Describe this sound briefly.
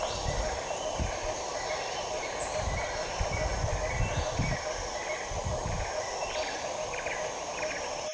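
Bush ambience.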